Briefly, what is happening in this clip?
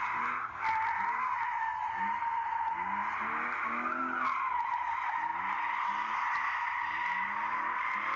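BMW E46 330i's M54B30 straight-six revving up and down as the car drifts, its rear tyres squealing without a break.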